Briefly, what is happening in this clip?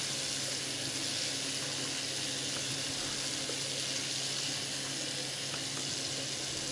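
Venison loin searing in oil in a hot pan: a steady sizzle, with a low hum underneath and a few faint knife taps on a wooden chopping board.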